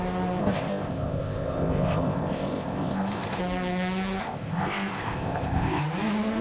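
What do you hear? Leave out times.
Drift cars' engines running hard at high revs, pitch rising and falling as the drivers work the throttle, with tyres squealing as the cars slide past in tandem.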